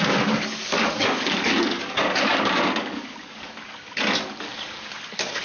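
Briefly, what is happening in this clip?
Dry weeds and brush rustling and crunching as a wheelbarrow load is tipped out.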